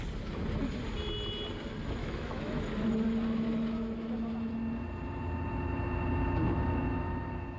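Sany 43-metre truck-mounted concrete pump running during a pour: a steady machinery noise with a few held whining tones in the second half.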